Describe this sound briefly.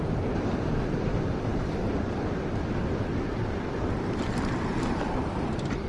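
Wind rushing over the microphone with road and tyre noise from a 2000 W electric bike being ridden, a steady noise heaviest in the low range.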